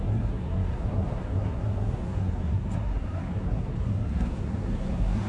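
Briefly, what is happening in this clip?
Wind buffeting the microphone over a steady low rumble of a vehicle rolling slowly.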